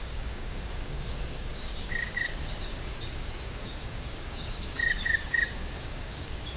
Sitting outside under a tree nearby the barn in the morning time. The sounds of morning birds and insects in the mellow morning wind - the incredible absence of engine noise.
international sound ambiences - topographic field recordings and social ambiences
Lithuania